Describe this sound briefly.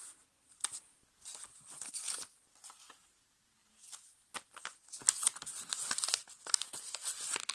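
A sheet of A5 copy paper being folded and creased by hand on a table.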